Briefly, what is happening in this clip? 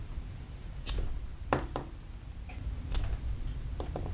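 Handling a smartwatch box and its packaging: scattered small clicks, taps and short crinkly rustles over a low rumble.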